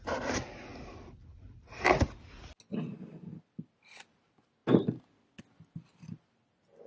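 Cardboard pizza box being handled, with several rough scraping, rustling sounds. Then a few short knocks and clicks as pizza slices are picked up and set down on a plate, the loudest knock a little past the middle.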